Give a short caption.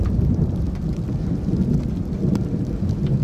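Strong wind buffeting the microphone in a steady low rumble, with a few faint ticks scattered through it.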